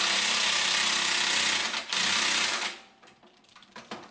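Cordless impact driver running and hammering bolts tight, with a brief pause about one and a half seconds in and a stop about two and a half seconds in. A few light clicks and knocks follow.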